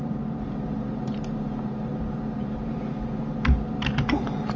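Computer keyboard clicks: two faint ones about one and a half seconds in, then a quick cluster of key presses in the last second or so, over a steady low hum.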